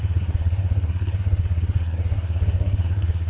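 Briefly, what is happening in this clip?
Honda PCX 160 scooter's single-cylinder engine idling steadily, with an even, rapid pulse.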